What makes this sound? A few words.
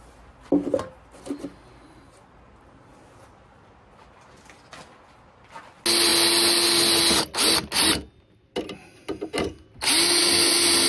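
cordless drill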